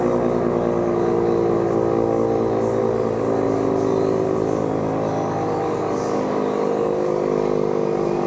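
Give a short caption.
Carter type 1H two-headed air raid siren running on its Brook Motors three-phase electric motor: a loud, sustained wail of several tones sounding together, the pitch drifting slowly down.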